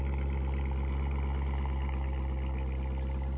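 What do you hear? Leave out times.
2015 Corvette Z06's supercharged 6.2-litre LT4 V8 cold-starting.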